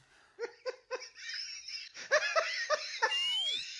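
Bursts of laughter from several people, in rhythmic 'ha-ha' pulses that build up, with a high rising squeal near the end. It is dubbed-in laughter, a laugh track, mocking the reading of the definition.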